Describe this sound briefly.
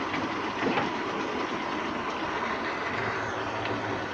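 Laksa spice paste frying in oil in a steel stockpot, a steady sizzling hiss.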